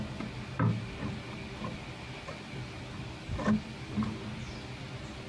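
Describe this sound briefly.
Steel wire being bent and twisted by hand into a hook on a clear plastic jar, giving scattered, irregular clicks and taps of wire against plastic.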